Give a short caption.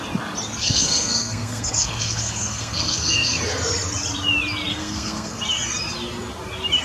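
Small songbirds chirping and twittering almost without pause, many short high calls overlapping, over a faint low hum.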